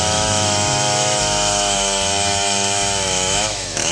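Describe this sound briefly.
Two-stroke chainsaw running at a steady speed.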